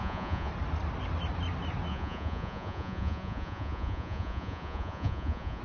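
Outdoor parking-lot ambience: a steady low rumble and hiss. Near the start it is broken by a quick run of about six faint high chirps, around one and a half seconds in.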